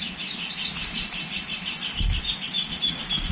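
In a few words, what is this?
bird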